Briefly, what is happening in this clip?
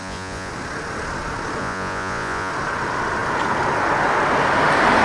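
A car passes on the road.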